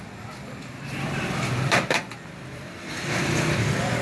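Sharp clinks of a metal serving utensil against the rice tray and plates, two close together about two seconds in, over a steady low rumble of street traffic.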